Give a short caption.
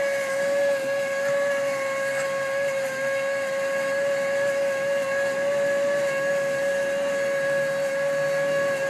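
Bubble machine's small electric motor and fan running with a steady whine at one unchanging pitch.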